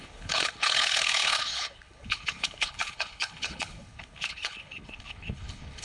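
Ryobi 18-volt cordless impact wrench run in a short blip and then for just under a second, undoing a 17 mm blade nut on a Honda mower's blade disc. After it, a string of light metallic clicks, about four or five a second, as the loosened parts are handled.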